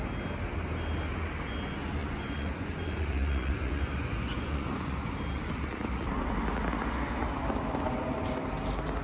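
Road traffic passing close by: car and minibus engines rumbling and tyres hissing on the road, loudest about three and a half seconds in as a minibus goes past. A faint high beep repeats steadily through the first half.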